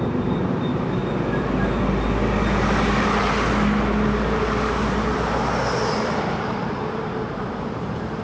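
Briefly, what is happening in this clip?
Road traffic: a steady rumble.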